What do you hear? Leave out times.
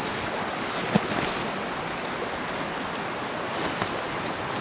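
A steady, high-pitched chorus of insects chirring without a break.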